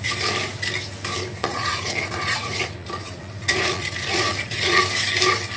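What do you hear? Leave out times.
Spatula stirring and scraping around a wok of water, sugar and whole spices in irregular strokes, dissolving the sugar for a syrup.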